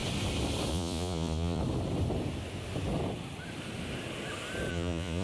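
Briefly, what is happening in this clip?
Rough storm surf: waves breaking and crashing against a concrete breakwater, with wind buffeting the microphone.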